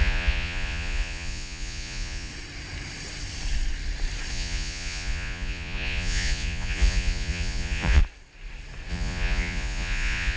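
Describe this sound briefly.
Wind buffeting a GoPro's microphone, over the hiss of spray, as a rider is towed at speed behind a boat. A few sharp knocks break in.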